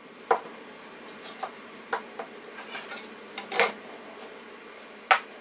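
Wooden blocks and a thin stainless steel sheet being set down and handled on a cutting mat: a handful of sharp knocks and light clatters. The loudest come about half a second in and a little after five seconds, with a short slide into a clack just before four seconds.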